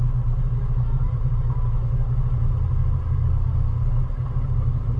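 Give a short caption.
Mariner 20 hp outboard motor on a small river cruiser running steadily at cruising speed: a constant low drone with a faint steady hum above it.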